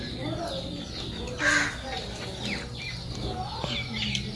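Small birds chirping in the background, with faint murmured voices and one brief noise about one and a half seconds in.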